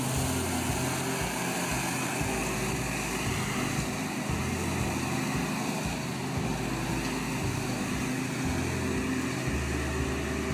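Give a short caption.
Engine of a remote-controlled tracked mower running steadily as it tracks across the lawn towing a leaf sweeper.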